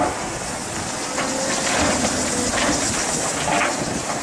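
Caterpillar excavator running as it empties a bucket of soil and stones into a dump truck's bed. The falling dirt and rocks make a run of rattles and knocks in the middle, over the steady noise of the machine.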